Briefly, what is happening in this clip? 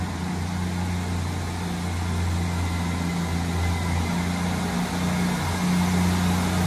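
Two coupled Class 159 diesel multiple units accelerating away, their Cummins diesel engines running under load with a steady deep drone.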